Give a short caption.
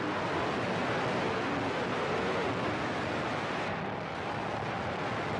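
Cobra CB radio receiver hissing with loud, steady static on an open channel during long-distance skip, with faint warbling tones of distant stations buried in the noise.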